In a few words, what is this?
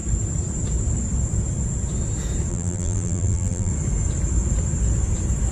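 insects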